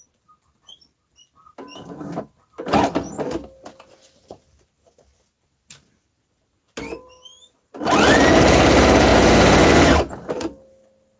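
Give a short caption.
Electric sewing machine stitching in stop-start runs.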